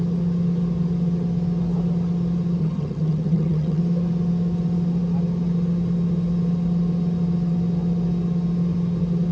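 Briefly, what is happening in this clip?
Rolls-Royce BR715 turbofan of a Boeing 717, heard from the cabin beside the rear-mounted engine, running while the aircraft is held still on the runway for a static takeoff.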